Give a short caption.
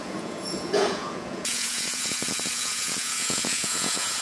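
Ratchet wrench clicking as it is worked to tighten a clamp on a chassis beam.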